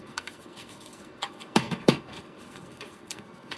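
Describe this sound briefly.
A brush scrubs an air-compressor crankshaft in a tray of cleaning solvent, with scraping and a few sharp metal knocks.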